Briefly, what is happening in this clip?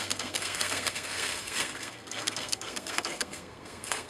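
Clear plastic bubble-wrap bag crinkling and rustling irregularly as a camera lens is unwrapped from it by hand.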